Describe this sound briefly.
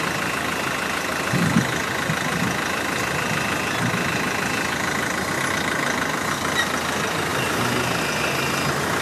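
Cars idling in a city traffic jam: a steady engine hum.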